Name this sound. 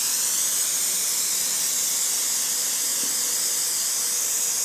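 hose nozzle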